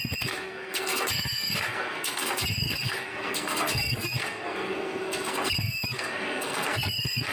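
Automatic ultrasonic face-mask machine running. Its welding heads give a high ringing squeal in a repeating cycle every second or so, each with a low thump, over a steady machine hum.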